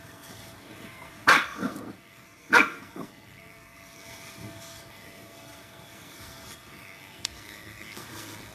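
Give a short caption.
Electric dog grooming clippers humming steadily while a dog barks sharply several times.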